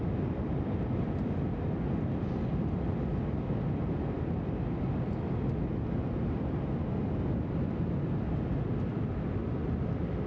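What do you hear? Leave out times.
Airbus A320 cabin noise on approach, heard from a window seat beside the engine: a steady, even rumble of engine and airflow with a faint steady hum above it.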